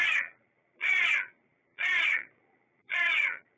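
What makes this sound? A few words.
cat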